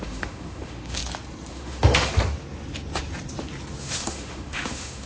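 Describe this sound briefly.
Broom bristles sweeping dry leaves across a concrete porch.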